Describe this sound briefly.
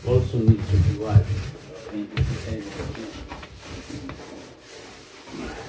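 Small foam paint roller rolled back and forth over a cabinet shelf, a rubbing sound in repeated strokes as paint goes on the shelf.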